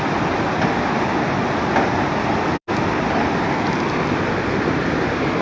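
Steady rushing noise of a flood-swollen, fast-flowing muddy river, with a momentary break in the sound nearly halfway through.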